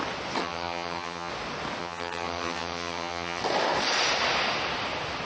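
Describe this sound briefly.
Tennis rally on a clay court.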